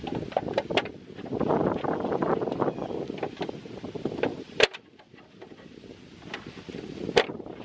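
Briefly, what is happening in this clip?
Wind buffeting the microphone, with sharp plastic clicks and knocks as hands grip and pry at a Tesla Model 3 aero wheel cover.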